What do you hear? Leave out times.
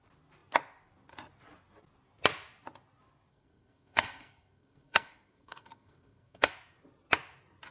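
Chef's knife cutting shiitake mushrooms and a carrot on a cutting board.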